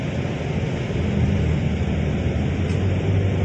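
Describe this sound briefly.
Steady low rumble of a car on the move.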